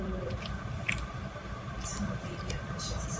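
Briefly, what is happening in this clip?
Crab legs being broken open and eaten by hand: sharp shell cracks and clicks.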